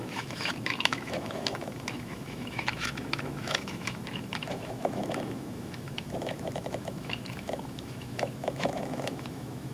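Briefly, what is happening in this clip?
Orange plastic Masterpiece MP-54 Reboost Transformers figure being transformed by hand: its parts click, snap and rub as they are twisted and folded, in scattered sharp clicks with short bursts of soft rubbing.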